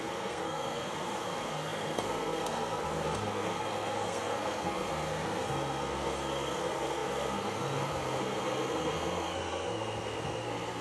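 Nail dust collector's fan running steadily, with a high whine that dips slightly in pitch about nine seconds in.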